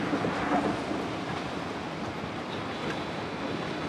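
Steady wash of sea water lapping against jetty rocks and pier pilings.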